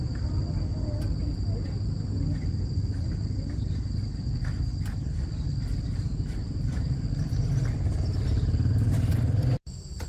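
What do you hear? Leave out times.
Insects trilling as a steady high-pitched drone over a low rumble.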